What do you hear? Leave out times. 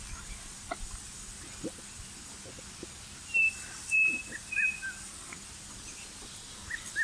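Scattered sharp cracks and crunches from an elephant feeding on marula fruit, with short bird chirps and whistles in between.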